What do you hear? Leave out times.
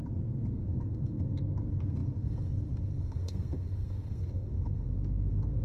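Steady low rumble of a car's engine and tyres heard inside the cabin while driving slowly.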